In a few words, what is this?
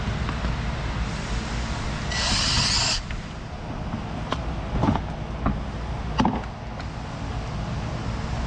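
air ratchet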